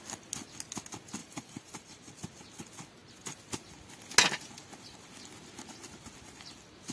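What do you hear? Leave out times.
Metal mesh sieve knocking against the rim of a galvanized steel bucket while wood ash is sifted.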